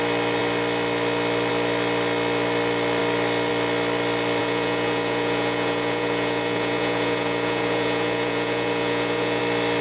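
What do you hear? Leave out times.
A power sander running steadily without a break.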